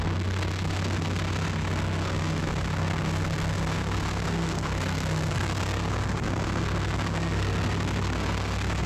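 MT-LB tracked armoured carrier's YaMZ-238 V8 diesel engine running steadily while the vehicle drives, heard from the driver's position as a loud, constant low drone over a noisy mechanical din.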